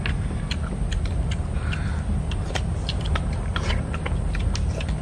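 Light, irregular clicks and taps of cooked field snail shells knocking against each other and against a clay dish as the meat is picked out with thin sticks, over a low steady rumble.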